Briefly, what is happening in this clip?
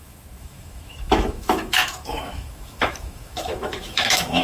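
Scattered metallic clanks and clicks of hand tools being handled and set down while working on a riding mower.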